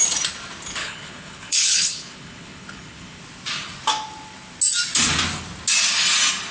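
Red-hot steel dozer-blade cutting edge being pulled out of a heat-treatment furnace onto a steel rack: scattered metal clanks, one with a short ring about four seconds in, and a sharp hit near five seconds. Then a few seconds of loud scraping and clattering as the hot steel slides over the rack.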